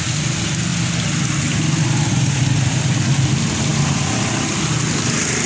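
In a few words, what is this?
vehicle engine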